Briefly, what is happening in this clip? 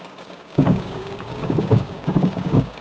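Car windshield wipers sweeping over wet glass in steady rain.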